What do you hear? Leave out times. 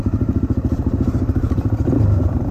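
Dirt bike engine running on a forest trail ride, heard from the bike itself.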